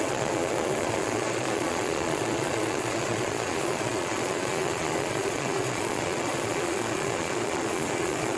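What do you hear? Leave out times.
Steady jet engine and airflow noise inside an F/A-18 Hornet cockpit in flight, with a constant hum running through it.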